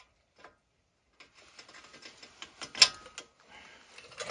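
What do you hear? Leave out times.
Snap ring pliers working a steel snap ring onto a new upper ball joint: light metallic clicking and scraping.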